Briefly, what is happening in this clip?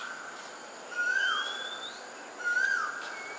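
Birds calling.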